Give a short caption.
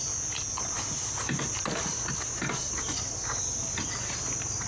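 A steady, high-pitched insect chorus trilling without a break, with spoons repeatedly clicking and scraping against plates during eating; the sharp clicks come in clusters and are the loudest sounds.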